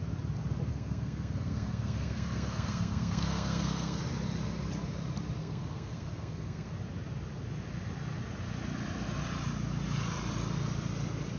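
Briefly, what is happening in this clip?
Steady outdoor rumble and hiss with a low hum.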